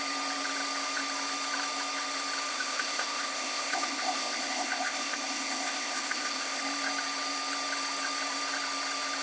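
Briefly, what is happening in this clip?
Sharp vertical milling machine's end mill cutting a steel clamp blank: a steady spindle whine with the hiss of the cut.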